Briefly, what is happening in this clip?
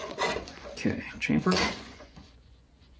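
Hand tools shaping a wooden axe handle: repeated rasping strokes of a file or rasp across the wood, mixed with drawknife cuts, as the upper end is chamfered.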